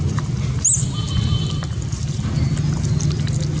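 Macaques foraging: a sharp, high-pitched squeak about a second in, and a short rising-then-falling call near the end, over a steady low hum.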